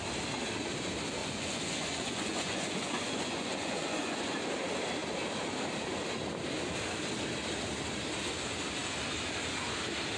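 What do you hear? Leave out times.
Freight train cars rolling past close by: steel wheels clacking on the rails over a steady, unbroken rumble.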